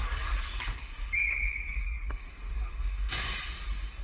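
Ice hockey game heard from a camera worn by a player: low rumble of movement on the microphone, skate blades scraping the ice and stick clicks. About a second in, a sharp hit rings briefly with a high tone that fades over about a second.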